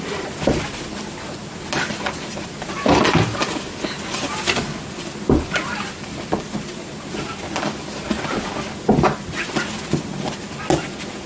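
White cockatoo rummaging in a drawer full of socks: irregular fabric rustles and soft knocks as it pulls the socks out and tosses them, with the loudest cluster of knocks about three seconds in.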